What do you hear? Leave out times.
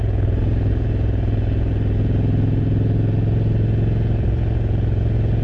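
KTM 1290 Super Adventure S's V-twin running through a Remus 8 exhaust while riding, the engine note shifting in pitch a few times as the throttle changes.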